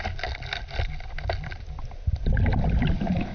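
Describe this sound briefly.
Scuba diver breathing through a regulator underwater.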